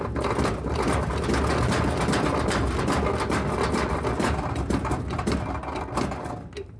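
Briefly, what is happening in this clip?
Metal tool chest pushed along on its casters.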